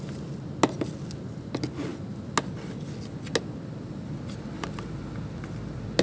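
Scattered sharp clicks and taps, about half a dozen, the loudest about half a second in, over a steady low hum.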